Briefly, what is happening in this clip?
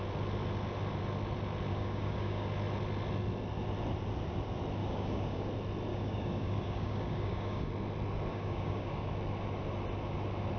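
A vehicle's engine running at a steady pitch as it travels along the road, with a constant rush of noise underneath.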